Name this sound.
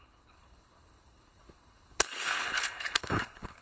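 rifle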